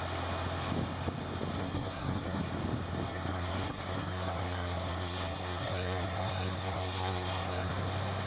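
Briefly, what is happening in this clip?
Caterpillar D11N bulldozer's C27 ACERT V12 diesel engine running steadily under load as the dozer pushes a big pile of dirt, a loud constant low drone.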